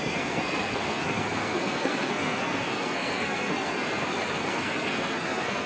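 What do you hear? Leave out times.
Muddy flash-flood water surging down a wide gravel riverbed: a steady, loud rushing of churning water.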